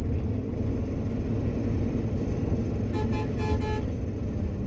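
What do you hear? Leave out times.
A bus on the move: a steady low rumble of engine and road noise, with short horn toots sounding again and again.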